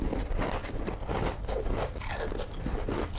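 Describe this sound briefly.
Soft frost ice being bitten and chewed: a continuous run of crisp crunches and crackles, with louder bites now and then.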